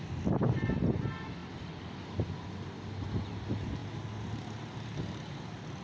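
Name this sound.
road traffic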